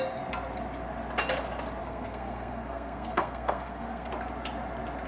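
A few faint, sparse clicks and taps of kitchen utensils against a stainless steel stockpot, over a low steady hum.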